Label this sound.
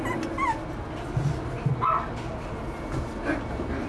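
dog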